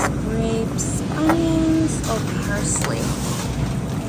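Supermarket ambience: a steady low rumble with faint, indistinct voices in the background and a few light clicks, as a loaded shopping cart is pushed through the store.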